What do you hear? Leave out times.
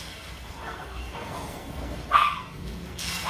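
A dog barking repeatedly, about half a dozen short barks at uneven intervals.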